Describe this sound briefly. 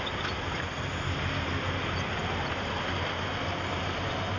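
Dump truck's diesel engine running steadily to drive the hydraulic hoist as the bed tips up, with the load of soil sliding out of the tailgate.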